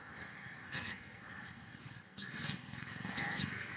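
A few short bird calls: one about a second in, then several more in the second half.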